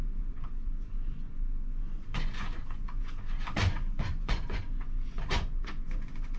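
Plastic filter housings of a reverse osmosis unit clicking and knocking as they are handled and tightened with a filter wrench. A quick run of clicks starts about two seconds in, with the loudest knock near the middle.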